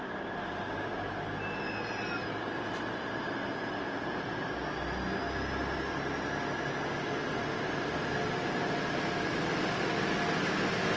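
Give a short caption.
Class 180 diesel-hydraulic multiple unit pulling away under power: its underfloor Cummins diesel engines work hard.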